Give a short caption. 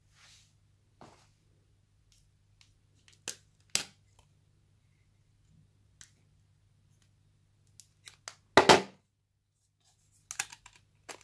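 Phone accessories and packaging being handled in a cardboard box: scattered rustles, clicks and knocks of cables, plastic and card.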